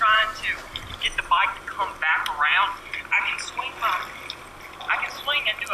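Indistinct speech with a thin, telephone-like sound, its voices cut off above the mid-highs; no other sound stands out.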